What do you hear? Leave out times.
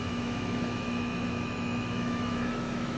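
Outdoor air-conditioning condenser running: compressor and condenser fan motor with a steady hum and whoosh.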